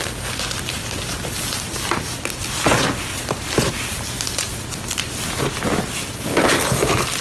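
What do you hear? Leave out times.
Hands crushing and crumbling blocks of gym chalk over a tray of loose chalk pieces: a dense run of dry crunches and crackles.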